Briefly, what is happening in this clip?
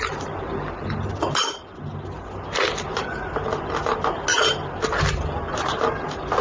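Scattered small clicks and clinks as a screwdriver works the screws out of a Lenovo G50 laptop's plastic bottom cover and the screws are handled.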